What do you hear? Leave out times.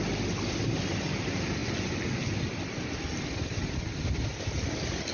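Heavy rain falling on a paved street and sidewalk.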